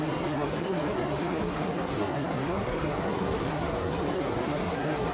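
Fan noise: a steady rush of moving air with a low hum, unchanging throughout.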